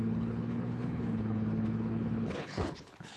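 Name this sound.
gunfire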